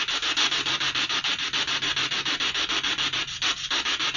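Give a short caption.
Handheld spirit box (ghost box) sweeping through radio stations.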